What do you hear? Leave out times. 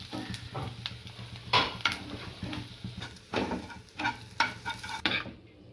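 Chopped onions sizzling in oil in a frying pan, stirred with a metal spoon that scrapes the pan in irregular strokes.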